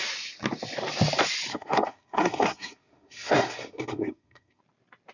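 Trading cards and small cardboard card boxes being handled on a desk: rustling and sliding scrapes, with two sharper knocks.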